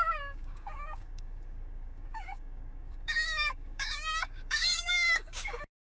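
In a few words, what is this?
dog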